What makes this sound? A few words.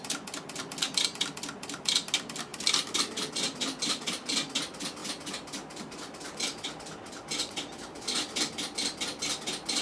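relay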